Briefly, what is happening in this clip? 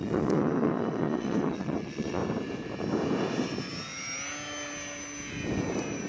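Radio-controlled model airplane flying overhead.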